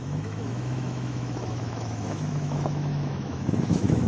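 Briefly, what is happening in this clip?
A safari Gypsy jeep's engine running as it drives along a forest track, its low note stepping up and down slightly.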